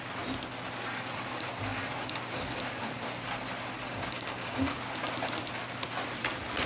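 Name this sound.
keyboard and mouse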